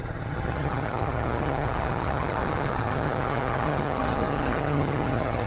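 Sport motorcycle engine running as the bike rides off slowly at low speed, its pitch rising briefly about four and a half seconds in as the throttle is opened.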